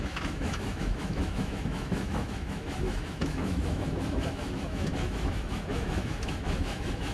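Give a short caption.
Steam-hauled heritage train running, heard from an open-sided passenger car: a steady rumble of wheels on the rails with clacking over the rail joints.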